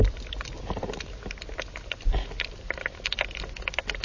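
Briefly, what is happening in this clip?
Underwater sound through a camera's waterproof housing: scattered sharp clicks and knocks throughout.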